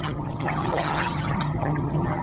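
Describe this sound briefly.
Water lapping against a plastic kayak hull with a low wind rumble on the microphone, and a few faint short ticks scattered through it.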